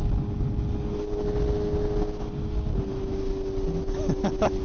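Sport motorcycle engine running steadily at highway cruising speed, heard from inside the rider's helmet over heavy wind rush. Its note holds steady and dips slightly in pitch about three seconds in.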